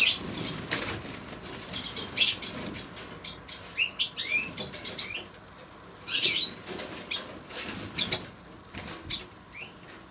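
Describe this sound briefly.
Small finches chirping in short high bursts, about six bouts.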